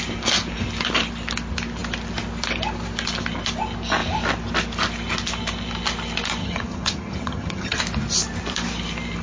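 Plastic snack-chip packet crinkling as a small child handles it and eats from it: irregular sharp crackles, some close together, none regular.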